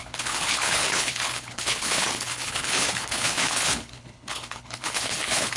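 Clear plastic bag crinkling as it is handled and pulled open around a rolled canvas, with a short pause a little past the middle.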